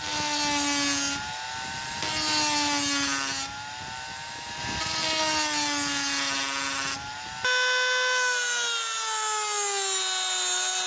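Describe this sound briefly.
Black+Decker rotary tool switched on and spinning up.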